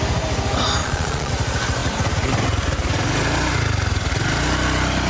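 Motorcycle engine running on the road, a fast low pulsing whose pitch shifts about three seconds in.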